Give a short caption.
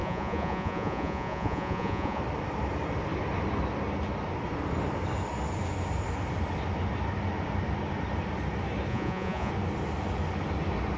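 Cabin noise of an MTR M-Train metro car running between stations: a steady loud rumble of wheels on rail and running gear, with a faint steady tone in the background.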